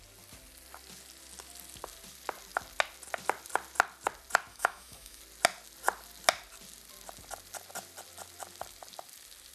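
Knife chopping on a cutting board: a run of sharp, irregular knocks, loudest and most frequent between about one and a half and six and a half seconds in, thinning to a few lighter taps later.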